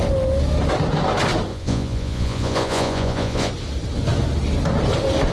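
Steady rumble of fish-processing machinery with repeated clattering knocks of frozen fish blocks on steel frames and conveyors. There is a brief squeak of metal near the start and again near the end.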